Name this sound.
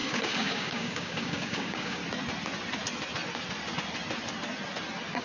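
water drops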